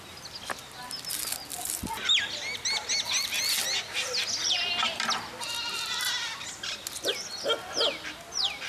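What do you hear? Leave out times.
Birds chirping and calling throughout, with a few sharp knocks of a steel cleaver on a wooden chopping board.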